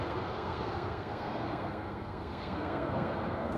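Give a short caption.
Boeing 747-400 on landing approach, its turbofan engines giving a steady high whine over a rushing jet noise.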